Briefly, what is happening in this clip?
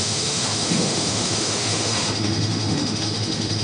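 Automatic toilet paper rewinding line running with a steady low hum.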